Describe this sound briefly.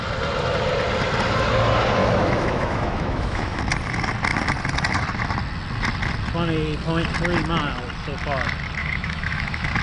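Steady wind and road noise on a moving road bicycle's camera microphone, with passing motor traffic swelling and fading.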